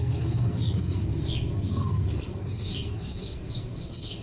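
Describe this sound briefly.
A small bird chirping over and over in short, sharp calls.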